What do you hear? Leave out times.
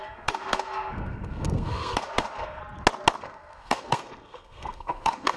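An Open-division STI competition pistol firing fast pairs of shots, about two dozen in all, with low thuds of the shooter moving between the pairs.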